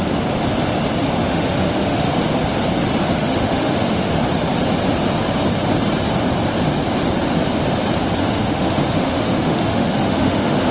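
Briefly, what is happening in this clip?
Waterfall.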